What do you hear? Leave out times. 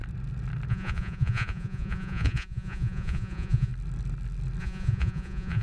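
Steady wind rumble on the microphone of an action camera mounted on a road bike moving at race speed in a group, with road noise underneath.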